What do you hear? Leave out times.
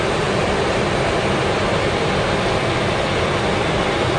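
Steady rushing air noise in a Boeing 737 MAX flight deck.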